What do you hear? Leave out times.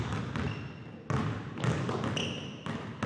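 Basketballs bouncing on a hardwood gym floor during dribbling drills, a steady run of sharp bounces with short high sneaker squeaks between them.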